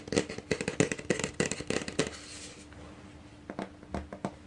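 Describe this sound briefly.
Long fingernails tapping and scratching quickly on a Pringles cardboard can and the paper tag on it, in dense runs of small sharp clicks.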